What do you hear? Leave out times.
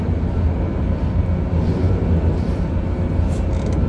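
Steady low rumble and hum of a ship's running machinery, with a few faint clicks.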